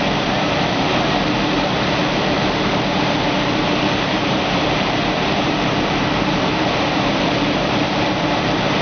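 Fire engine's engine running steadily while driving its water pump, a constant drone with a steady hum.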